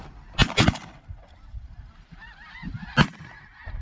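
Shotgun volley: a shot right at the start, two quick shots a little after half a second, and a loudest shot about three seconds in. Snow geese calling faintly from the flock overhead between the shots.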